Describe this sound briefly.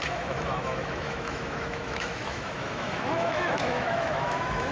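Ice hockey arena heard from the stands: steady crowd chatter, with a series of sharp clacks of sticks and puck at irregular intervals.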